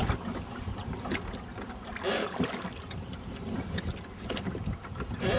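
Wooden oar blades dipping into and pulling through the water of a rowing boat, a soft splash and swirl with each stroke, the strokes coming a couple of seconds apart.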